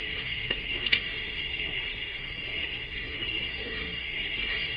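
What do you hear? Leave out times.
Steady, high, even chorus of night insects such as crickets.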